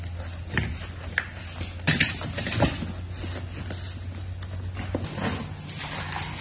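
Cardboard packaging handled by hand: a few short rustles and light knocks as a long taped cardboard package is pressed and smoothed, over a steady low hum.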